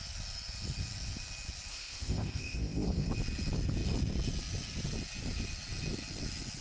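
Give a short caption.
Angle grinder running steadily against a rusty steel beach-umbrella pole, a high whine over the rasp of the disc sanding off rust to prepare the metal for paint.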